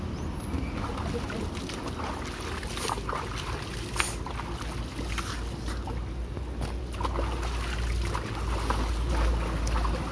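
Water splashing and sloshing as a bather scoops cold pool water over his head and body in short splashes, over a steady low rumble.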